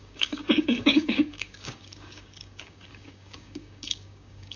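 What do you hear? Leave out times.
A person chewing and crunching food close to the microphone: a run of small, crackly mouth clicks.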